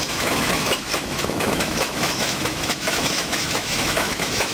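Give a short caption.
Freight train rolling past, the steel wheels of its loaded flatcars clattering over the rail joints in a steady clickety-clack.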